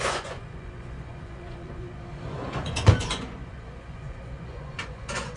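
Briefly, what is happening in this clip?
A utensil knocking and scraping against a cooking pan a few times.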